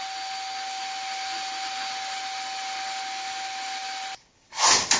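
Handheld vacuum cleaner running steadily with its nozzle held to the end of a conduit, trying to suck a string-tied bag down a tube that a kink is taken to be blocking; a steady hiss with a steady motor whine. It cuts off suddenly about four seconds in, and a few short knocks and rustles come near the end.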